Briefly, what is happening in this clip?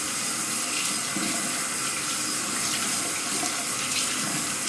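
Bathroom faucet running steadily into a sink while hands are rubbed and rinsed under the stream, washing off soap lather.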